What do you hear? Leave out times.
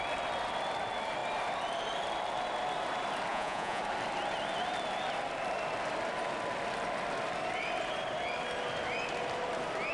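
Large arena basketball crowd: a steady, loud din of cheering, clapping and many voices.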